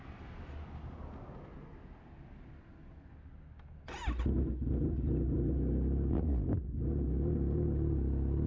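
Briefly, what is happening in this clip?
Kawasaki Z900's inline-four engine through a full aftermarket exhaust (Atalla header, SC-Project muffler), heard close to the muffler while riding.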